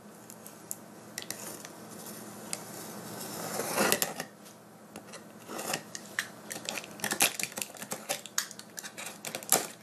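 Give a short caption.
Utility knife cutting the packing tape on a cardboard box: faint scrapes and sharp clicks.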